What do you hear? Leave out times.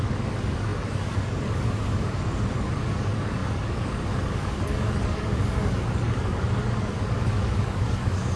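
Tuk-tuk engine running in heavy road traffic, a steady low rumble mixed with the noise of surrounding vehicles.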